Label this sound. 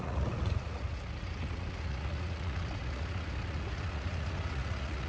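tractor engine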